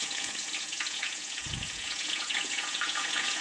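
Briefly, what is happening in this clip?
Sliced onions sizzling and crackling as they drop into hot oil in a pot.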